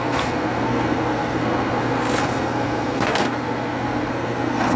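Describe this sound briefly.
Steady electric hum of a running room appliance, with a few short, light clicks scattered through it.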